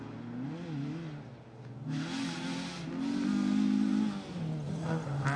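Peugeot 106 rally car's engine revving up and down as it slides through a gravel corner. From about one and a half seconds in, a loud hiss of tyres spraying gravel and dirt runs over the engine.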